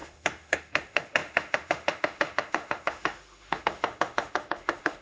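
Large kitchen knife rapidly chopping roasted eggplant on a wooden cutting board, about seven even strokes a second, pausing briefly a little past two and a half seconds in, as the flesh is chopped fine by hand.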